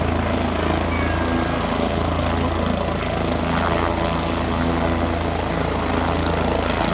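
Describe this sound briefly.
Helicopter running on the ground with its rotor blades turning, a steady low beat of the blades under a faint high whine, even throughout.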